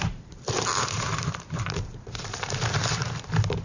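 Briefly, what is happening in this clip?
Crunchy slime packed with foam beads and chunks being pressed and dug into by hand, giving a dense run of crackling and crunching pops.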